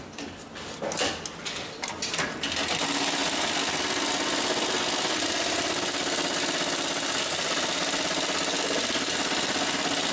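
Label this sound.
sewing machine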